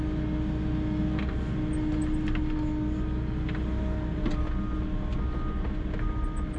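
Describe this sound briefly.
Volvo EC60E mini excavator running steadily while its bucket digs and dumps soil, heard from the operator's cab, with a steady whine over the engine and occasional short knocks.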